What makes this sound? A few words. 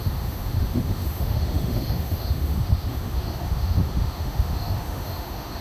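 cricket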